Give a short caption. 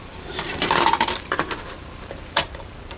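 Small metallic clicks and scraping as pliers bend back the tabs of a metal shield cover on a cable box circuit board.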